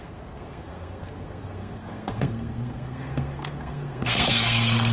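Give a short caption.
Cordless drill-driver with a Phillips bit driving screws back into a car door trim panel.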